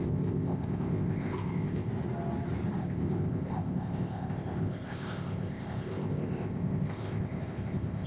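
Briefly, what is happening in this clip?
Auto-rickshaw engine running steadily, heard from inside the open passenger cabin while under way, with the noise of the surrounding road traffic.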